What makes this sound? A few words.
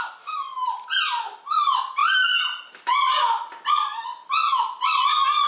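puppy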